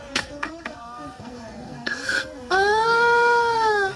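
A man laughing hard: a few short, sharp bursts in the first second, then a long, high-pitched wailing laugh held for over a second near the end.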